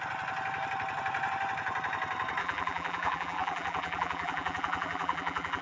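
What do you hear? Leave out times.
Two-wheel walking tractor's single-cylinder diesel engine running steadily under load while tilling soil, with a rapid chugging beat.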